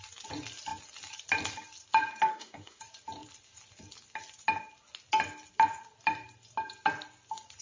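Wooden spatula stirring green chillies, curry leaves and mustard seeds frying in hot oil in a stainless steel pan while tempering a tadka. It knocks against the pan about twice a second, and the pan rings briefly at each knock over a light sizzle. The knocks thin out near the end.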